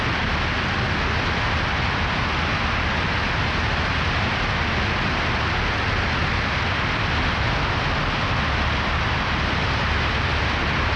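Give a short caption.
Cessna 140A's piston engine and propeller running steadily, a loud, even drone with a low hum under broad rushing noise, the engine's newly installed cylinder being broken in.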